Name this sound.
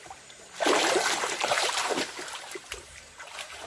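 water splashing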